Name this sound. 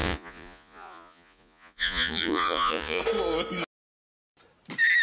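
noise burst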